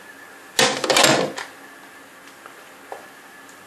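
A quick cluster of sharp clicks and knocks about a second in, then one faint tick near the end: straight razors being handled in their case.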